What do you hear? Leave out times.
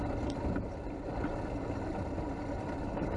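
Rumble and rattle of a Max II 6x6 amphibious ATV being flat-towed behind a Nissan Frontier pickup, with the pickup's engine running ahead.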